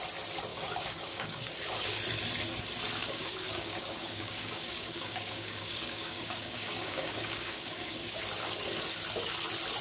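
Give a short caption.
Bath tap running steadily, the stream splashing into a bathtub filling with foamy water.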